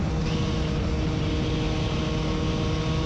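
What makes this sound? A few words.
motorcycle engine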